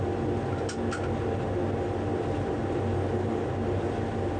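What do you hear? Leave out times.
Steady drone of a DSB MK-class diesel shunting locomotive heard from inside its cab as it rolls slowly along the track: a low hum with a thin steady whine over it. A few faint clicks sound through it.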